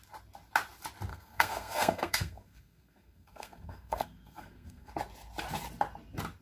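Cardboard retail box and its white plastic inner tray being handled during unpacking: scattered rustling, scraping and light taps, busiest about two seconds in, with a short lull around three seconds.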